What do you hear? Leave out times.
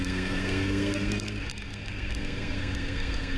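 Motorcycle engine running on the move.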